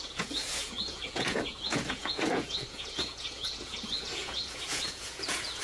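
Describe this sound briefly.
Birds chirping in a quick, continuous high trill.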